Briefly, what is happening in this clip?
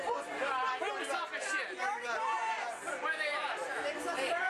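Several people talking and laughing over one another at close range: loud, continuous overlapping chatter with no single clear voice.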